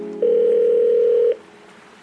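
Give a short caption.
Telephone line tones.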